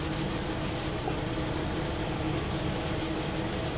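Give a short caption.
Pieces of flour-dredged mullet deep-frying in a wok of oil over a commercial gas range, with a steady drone from the range underneath.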